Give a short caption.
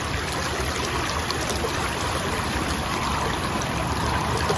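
Steady rushing noise of water.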